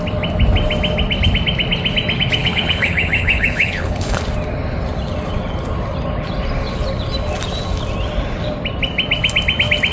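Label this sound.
bird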